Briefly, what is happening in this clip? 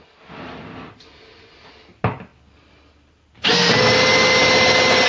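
Cordless drill boring a hole in a wood board with a Forstner bit, its motor running steadily under load.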